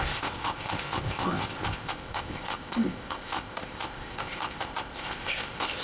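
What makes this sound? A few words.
clicking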